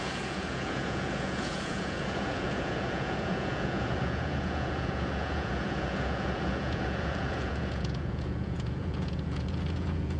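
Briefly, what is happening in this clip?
Car in rain heard from inside the cabin.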